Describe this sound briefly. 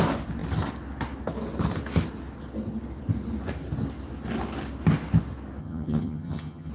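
Indesit IDC8T3 condenser tumble dryer running, with a steady low hum under irregular thuds and knocks as the load tumbles in the turning drum.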